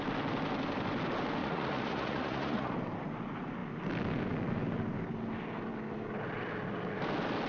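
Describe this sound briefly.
Rapid aircraft machine-gun fire over the steady drone of aircraft engines.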